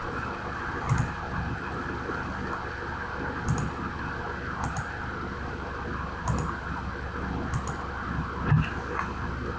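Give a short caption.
Computer keyboard keys tapped a few times in quick succession.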